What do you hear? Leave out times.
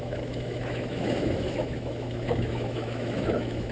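Water slapping and knocking against the hull of a small fishing boat at sea.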